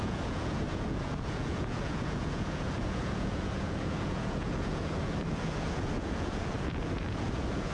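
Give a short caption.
Wind rushing over the microphone of a moving motorcycle, steady and loud. The engine's drone sits faintly beneath it, rising and falling a little in pitch.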